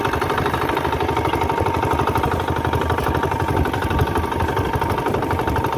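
Fishing boat's engine running steadily under way, a rapid even throb with a steady whine on top.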